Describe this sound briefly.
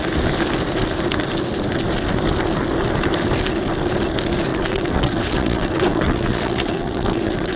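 Mountain bike riding along: steady wind on the microphone and tyre and road noise, with a constant hum underneath and a few small knocks.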